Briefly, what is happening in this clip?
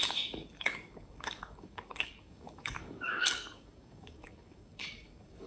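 Close-up chewing of a mouthful of flaky pastry, with scattered wet mouth clicks and smacks.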